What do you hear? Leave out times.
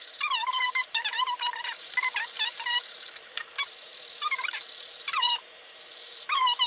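Colored pencil rubbed rapidly back and forth across a paper page while colouring it in, each stroke giving a short squeaky scratch, over and over.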